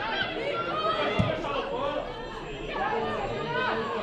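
Chatter of several voices at once at a football match, people on the pitch and the touchline calling and talking over one another. There is a single dull thump about one and a half seconds in.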